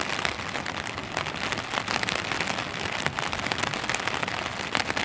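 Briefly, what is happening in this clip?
Steady rain falling on wet stone paving, an even hiss of drops.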